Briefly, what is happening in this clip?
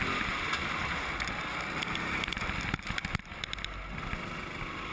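Go-kart running at speed through laps, its pitch climbing and falling again and again as it accelerates and slows, with scattered sharp knocks and rattles from the chassis.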